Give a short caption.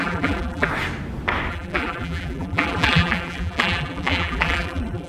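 Chalk writing on a blackboard: irregular taps of the chalk striking the board and short scratchy strokes, coming in bursts with brief pauses between them.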